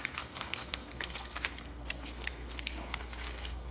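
Kitchen scissors snipping through a plastic pouch, the plastic crinkling as it is handled and cut, in a run of short, irregular snips and crackles.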